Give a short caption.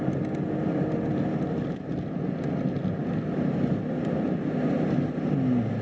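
Car engine and tyre noise heard from inside the cabin while driving on a paved highway: a steady low drone.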